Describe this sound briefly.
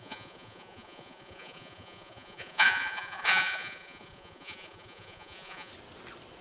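Napa cabbage blanching in a pot of boiling water.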